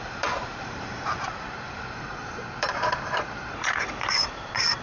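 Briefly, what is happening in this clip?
Metal and plastic parts of a hand coffee grinder being handled: scattered light clicks, taps and short scrapes as the grounds cup and its lid are twisted apart and set down.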